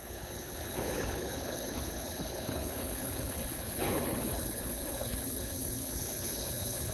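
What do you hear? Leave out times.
Steady machine-shop background noise: a low rumble with a high hiss over it and no distinct events.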